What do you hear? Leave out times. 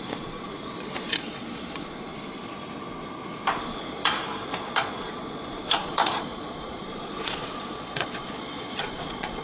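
Metal spoon clinking and scraping against a small aluminium pan while stirring a creamy pasta sauce, in irregular sharp knocks.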